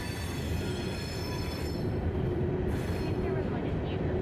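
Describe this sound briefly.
Empty rock gondola cars rolling past with a steady noise of steel wheels on rail.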